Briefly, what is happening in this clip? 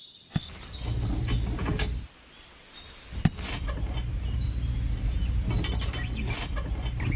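Low chugging of a small diesel engine.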